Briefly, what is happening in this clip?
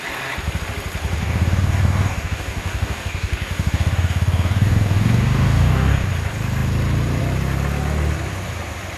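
Steady rush of water from a small waterfall and the trickle spilling over a stone weir into a rocky pool.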